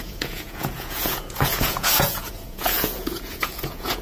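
Cardboard packaging being handled by hand: quiet scrapes and a few light taps and clicks as the box's sleeve, insert and lid are slid and pulled open.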